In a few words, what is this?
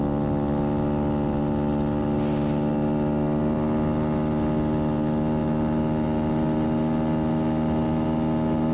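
pit bike engine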